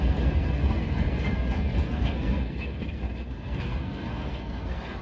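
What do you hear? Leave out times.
Freight train wagons rolling past, their wheels clattering over the rail joints over a steady low rumble.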